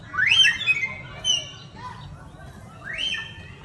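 High-pitched animal calls: a quick rising chirp followed by short higher notes, given about half a second in and again near the end.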